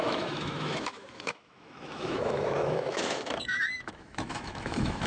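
Skateboard wheels rolling on concrete, with a sharp clack about one and a half seconds in. The rolling builds again, followed by a run of quick clicks and a low rumble as the board rides the ramp.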